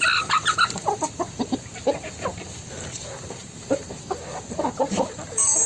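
Chickens clucking in short, scattered notes, with a quick run of higher, shriller calls in the first second.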